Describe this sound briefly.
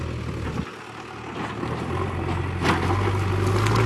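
JCB 3DX backhoe loader's diesel engine running under load.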